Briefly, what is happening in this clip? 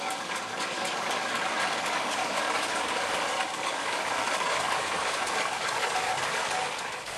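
Steam traction engine running, with steady hissing of escaping steam and the rapid beat of its engine as it pulls away.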